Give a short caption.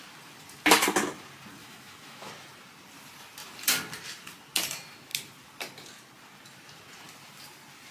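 Scattered clinks, taps and knocks of metal and plastic microwave parts being handled during a strip-down for scrap.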